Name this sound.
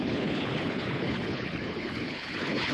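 wind and water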